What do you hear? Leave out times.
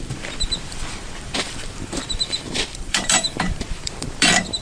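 Wood campfire crackling with scattered pops and knocks as sticks are laid on it, and footsteps on dirt.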